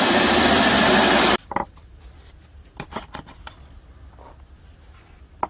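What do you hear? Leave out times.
Belt grinder running with a steel axe head pressed against the abrasive belt, grinding its profile.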